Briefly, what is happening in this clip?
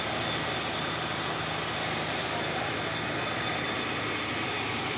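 Steady outdoor background noise with no distinct event, an even rushing hiss with a faint steady hum under it.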